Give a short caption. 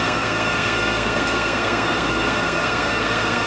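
Old heat pump running in heating mode: a steady mechanical hum and rush from the compressor and outdoor fan, with a steady high whine over it.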